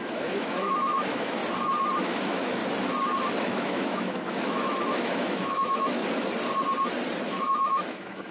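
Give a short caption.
Dump truck tipping a load of earth and stones from its raised bed: a steady rushing noise of engine and sliding load.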